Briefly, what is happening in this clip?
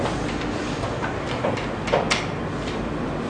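Exam sheets being handed out and handled at classroom desks: a scatter of short paper rustles and light knocks.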